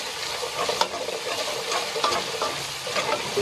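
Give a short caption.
Minced meat and chili frying in oil in a metal pot, sizzling steadily while a metal spatula stirs and scrapes against the pot.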